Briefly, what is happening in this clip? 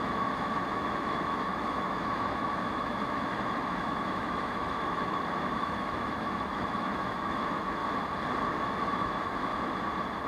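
Aprilia SR 150 scooter's single-cylinder engine running steadily at cruising speed, mixed with wind and road noise on the onboard camera's microphone.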